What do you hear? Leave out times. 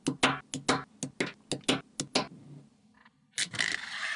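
Small neodymium magnet balls clicking and clinking as they snap together and are pressed into place, in quick runs of sharp clicks broken by brief silences. A few stretches of sliding, scraping noise come from blocks of balls moving over a plastic card.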